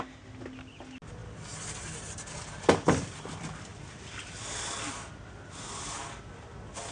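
Wooden logs knocking together twice in quick succession about two and a half seconds in, then rustling scrapes as the logs are shifted over gravel.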